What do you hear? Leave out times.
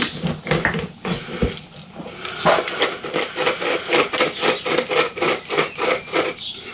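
Hands mixing a plastic bucket of barbel bait (pellets, hempseed and dog-food kibble).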